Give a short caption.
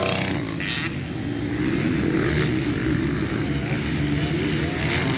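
Off-road racing dirt bike engines running hard, the pitch rising and falling continuously as the throttle opens and closes.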